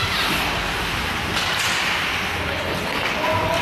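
Ice hockey play heard in a rink: a steady wash of skates on ice and crowd noise, with sharp knocks of sticks and puck a couple of times and a brief shout near the end.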